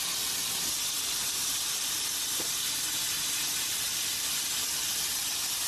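Shrimp sizzling on a Hamilton Beach indoor searing grill with the lid closed: a steady, even hiss.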